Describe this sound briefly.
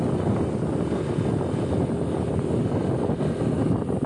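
Steady noise of a motor scooter ride on the move: small engine running at an even speed, mixed with road and wind noise.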